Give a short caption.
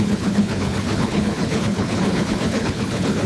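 Steam-hauled train of Mk1 coaches running steadily, heard from a carriage window, with the rolling noise of the wheels on the rails.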